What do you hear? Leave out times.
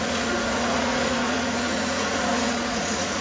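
Wood lathe running while a turning tool cuts the spinning wooden mallet handle, shaping the tenon at its top end: a steady shaving hiss over the lathe's hum.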